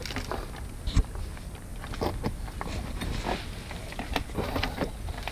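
Footsteps and shoe scrapes on large boulders as someone climbs over a rock wall, an irregular run of knocks and scuffs with one heavy thump about half a second in.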